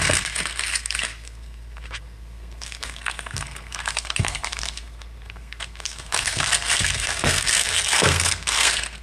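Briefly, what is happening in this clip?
Plastic shrink wrap being cut and pulled off a cardboard knife box, crinkling and tearing in several bursts with a few sharp clicks.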